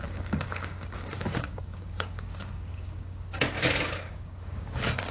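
Jewelry and its packaging being handled: small scattered clicks and taps, with crinkling rustles about three and a half seconds in and again near the end. A steady low electrical hum runs underneath.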